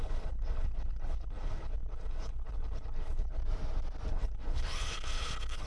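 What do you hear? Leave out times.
Steady low rumble of a motor vehicle's engine and road noise heard from inside the cab while driving.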